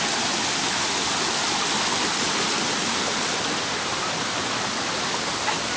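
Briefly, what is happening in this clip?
Shallow rocky stream rushing over stones, a steady even hiss of running water.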